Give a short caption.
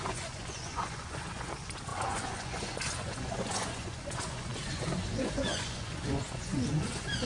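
Young macaques giving short, wavering high squeals as they wrestle.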